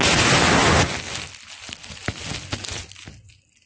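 Crinkling and rustling of packaging handled right at the microphone: loudest in the first second, then lighter crackling with a few clicks that dies away about three and a half seconds in.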